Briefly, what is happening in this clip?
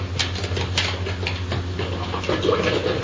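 Kitchen dishes and utensils clinking and knocking over a steady low hum.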